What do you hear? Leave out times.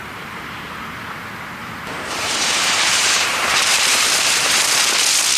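Ground-spinner firework (Rubro Spinning Blitz). A few sharp pops come first.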